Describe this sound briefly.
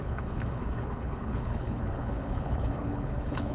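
A person breathing hard while walking a bicycle up a hill, over a steady background of outdoor noise.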